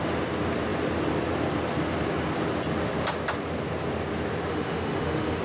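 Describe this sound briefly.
TIG welding machine running with a steady electrical hum and fan whir, with a few light clicks.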